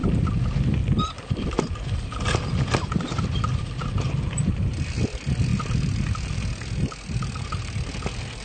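Bicycle rolling over a rough dirt track: a steady low rumble from the tyres, with scattered knocks and rattles as the bike jolts over ruts and bumps.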